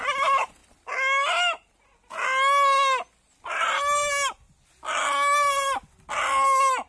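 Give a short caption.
Free-range rooster squawking in distress as it is caught and held by the legs.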